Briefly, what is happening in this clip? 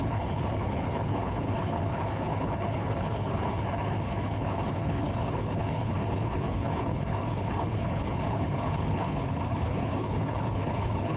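Ship's engine running steadily, a constant low hum with no change in pace.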